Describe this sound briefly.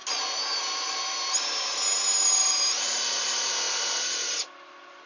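Cordless drill given a couple of short trigger taps.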